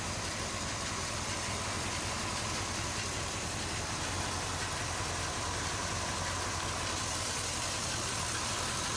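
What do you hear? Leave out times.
1969 Corvette Stingray's 427 cu in big-block V8 (Turbo-Jet 390 hp) idling steadily with the hood open.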